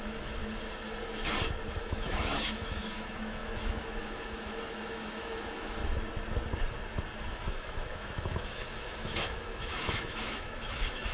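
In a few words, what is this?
spray foam gun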